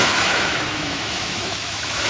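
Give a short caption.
Black Sea surf breaking and washing up a pebble beach.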